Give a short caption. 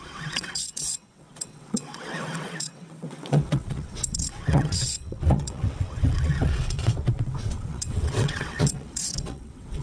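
Steady low rumble of a fishing boat at sea, with scattered knocks and clatter on deck.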